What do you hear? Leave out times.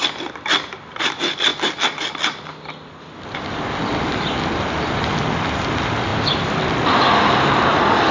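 Food sizzling in a hot steel sadj pan over a wood fire: a steady hiss with faint ticks.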